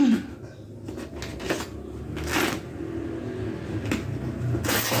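Fabric cover and stitching of a rain-soaked kapok mattress being ripped open with a knife and by hand: several short tearing, rustling bursts, with a brief loud falling-pitched sound right at the start.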